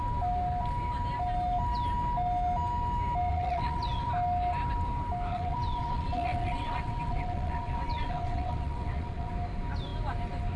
Chiang Kai-Shek Memorial Hall Station - Road corner
Road corner, Traffic Sound, Birds
Sony PCM D50+ Soundman OKM II